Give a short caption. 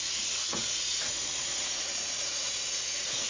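Spray foam gun spraying polyurethane foam insulation into a wall cavity: a loud, steady high hiss.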